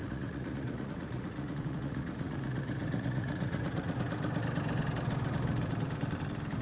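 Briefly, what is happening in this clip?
Suzuki RG125Γ's single-cylinder two-stroke engine, breathing through a Sugaya racing expansion chamber, running at low revs as the bike moves off and rides slowly.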